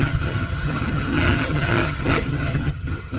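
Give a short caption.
Dirt bike engine revving up and down again and again as it is ridden hard along a rough wooded trail, heard from the rider's chest, with a constant rumble and knocks from the ride.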